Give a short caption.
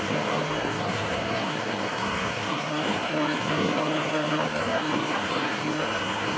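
Motorboat engine running at a steady speed: a constant hum over a steady rushing noise.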